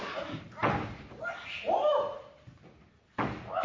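A body slamming against a pair of double doors several times in a scuffle, with a shout or grunt about halfway through.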